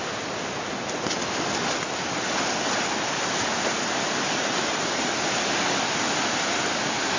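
Ocean surf breaking in the shallow shore break and washing up the sand: a steady, even wash of noise.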